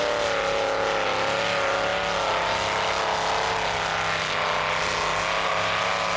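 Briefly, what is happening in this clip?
Modified pulling tractor's engine running loud and steady.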